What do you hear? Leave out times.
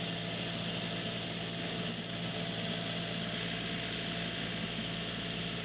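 John Deere 3032E compact tractor's three-cylinder diesel engine running steadily, with a few brief swells in level as the 370B backhoe works.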